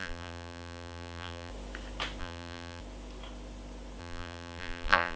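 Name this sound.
hum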